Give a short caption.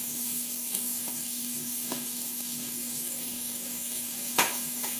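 Sliced onions sizzling as they fry in hot oil in a steel pan, with a steady low hum underneath.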